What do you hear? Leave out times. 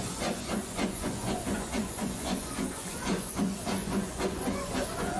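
Narrow-gauge steam locomotive on the move, heard from the engine itself.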